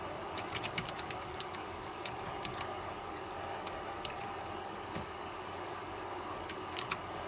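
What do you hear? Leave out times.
Keys of a KLIM Domination mechanical keyboard with clicky blue switches being pressed one at a time, each press a sharp click at irregular intervals.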